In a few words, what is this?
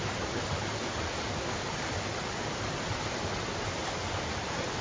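rushing noise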